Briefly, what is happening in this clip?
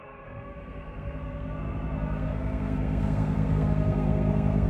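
Steady whine of a small drone's motors and propellers, several held tones drifting slightly in pitch together.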